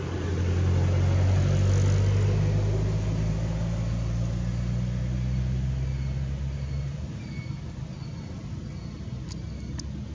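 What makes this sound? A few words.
vehicle engine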